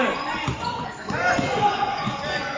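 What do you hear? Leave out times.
Basketball being dribbled on a hardwood court during a game, with players and spectators calling out, in a large echoing gym.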